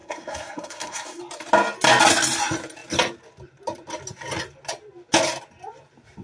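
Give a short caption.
Dishes being washed by hand: plates and cutlery clinking and knocking against each other.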